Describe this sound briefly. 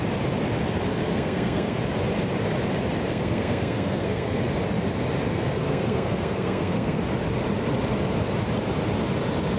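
Loud, steady rush of a fast mountain stream tumbling over rocks.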